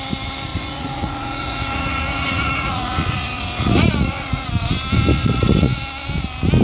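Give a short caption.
Small nitro engine of a Team Associated RC8T 1/8-scale truggy, revving up and down over and over as the truck is driven, its high pitch rising and falling with the throttle.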